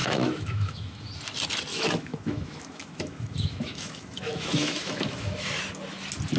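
Wet slaps and squelches of a large longfin tuna carcass being handled and cut on a stainless-steel sink, a few sudden handling noises with the loudest just after the start and near the end.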